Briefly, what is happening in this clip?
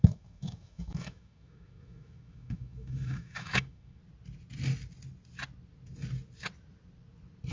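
Hands working on stove materials.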